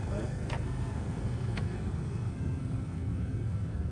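A steady low machine hum, like a motor running, with two faint clicks about a second in and near the middle.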